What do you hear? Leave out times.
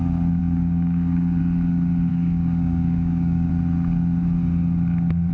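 Engine and pusher propeller of a weight-shift microlight trike running steadily in flight, a constant loud drone with a strong low hum.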